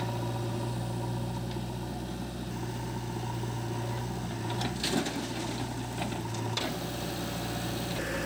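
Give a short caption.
Diesel engines of a JCB 3DX backhoe loader and tractor running steadily. Loads of earth and stones clatter into the steel tractor trailer in a burst of knocks from about a quarter to half way through.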